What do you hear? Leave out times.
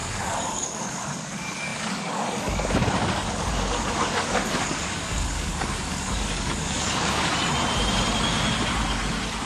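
Helicopter running loud and rough, its rotor beating, as it goes down in a crash.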